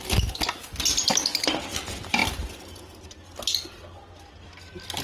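Light metallic clinks and knocks of a wire bird cage and wooden nest box being handled, scattered through the first half and quieter later.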